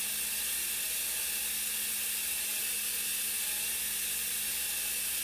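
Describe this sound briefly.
Thermwood CNC router running steadily, a constant high machine whine over a low hum with no change in level.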